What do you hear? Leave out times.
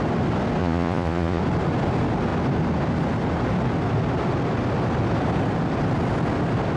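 Steady, loud machinery rumble and hiss inside a car ferry's enclosed vehicle deck while the ship is still under way, coming alongside its berth.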